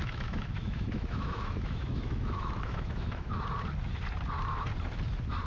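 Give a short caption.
Mountain bike descending fast on a rough trail: wind buffeting the camera microphone with a deep steady rumble, and the bike rattling and clattering over the ground.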